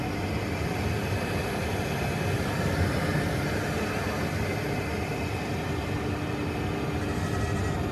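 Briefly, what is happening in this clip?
Three-head CNC router's spindles running and milling acrylic sheet: a steady machine whine with the noise of the cutting bits, unchanging throughout.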